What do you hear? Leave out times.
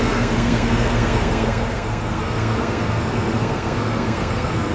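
A KiHa E130 diesel railcar standing at a station platform, its engine idling with a steady rumble and hum.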